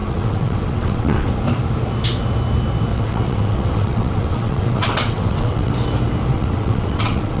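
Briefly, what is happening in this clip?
Scattered clicks and knocks over a steady low hum.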